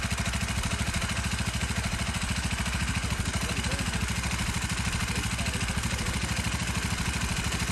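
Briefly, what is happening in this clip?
Small 49cc four-stroke motorized-bicycle kit engine running steadily at idle, newly started after the build.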